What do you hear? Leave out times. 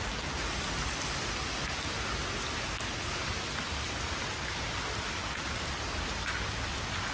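Steady rain falling, with a few sharp single drop ticks.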